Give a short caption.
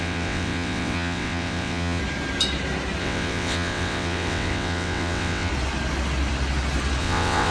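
Wheeled asphalt paver's diesel engine running steadily.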